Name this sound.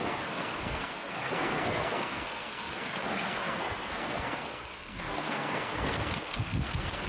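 waves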